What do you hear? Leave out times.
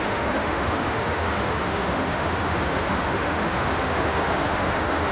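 Heavy rain pouring down in a steady, dense hiss, drumming on a corrugated sheet roof overhead and on the ground.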